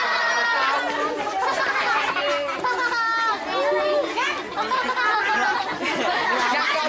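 A crowd of children's voices chattering and talking over one another, with no single speaker standing out.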